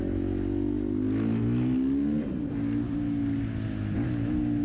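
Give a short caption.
KTM 450 supermoto's single-cylinder four-stroke engine under way, revving up and dropping back again and again as the rider accelerates and shifts.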